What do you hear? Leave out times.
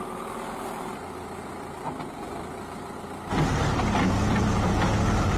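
Heavy-vehicle engine sounds laid over toy models, switching abruptly several times. An engine runs.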